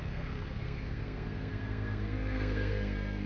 Jiahou Rd., Houli Dist. - On the road
walking on the road, Traffic Sound, Then enter the restaurant
Binaural recordings